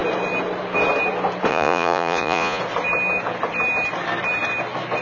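A vehicle reversing alarm beeping steadily, about three beeps every two seconds, over loud mechanical noise, with one sharp thump near the middle.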